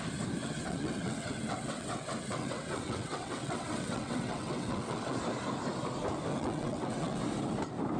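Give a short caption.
A steam train passing close by.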